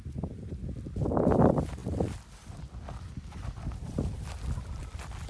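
Footsteps through dry grass with rustling of the stalks, and a louder rush of brushing noise about a second in.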